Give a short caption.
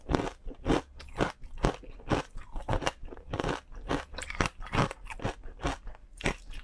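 Hard, green-coloured frozen ice being bitten and chewed, picked up close by a clip-on microphone.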